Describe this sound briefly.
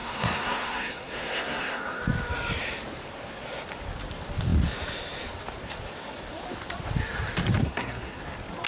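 Caged quail chirping and calling, with scattered thumps and knocks through the stretch.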